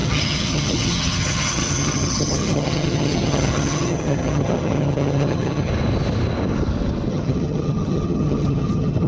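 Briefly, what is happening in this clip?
Z20900 double-deck RER commuter train heard from inside the passenger saloon, running through a tunnel.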